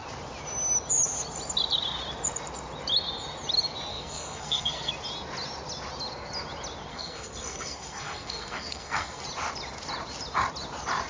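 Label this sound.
bird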